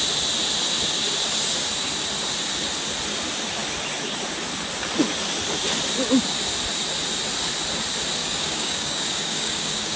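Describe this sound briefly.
Forest insects buzzing in a steady high-pitched chorus.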